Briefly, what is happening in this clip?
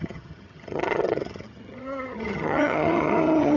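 Cheetahs meowing at close range.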